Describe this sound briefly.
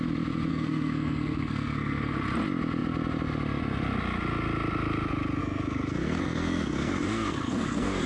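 2006 Honda CRF450R's single-cylinder four-stroke engine running as the dirt bike is ridden, its pitch rising and falling with the throttle.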